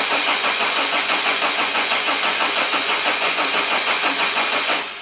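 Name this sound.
starter motor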